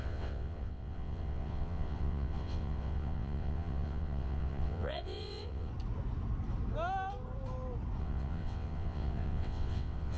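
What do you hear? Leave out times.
Diesel engine of a heavy 4x4 expedition truck running with a steady deep hum.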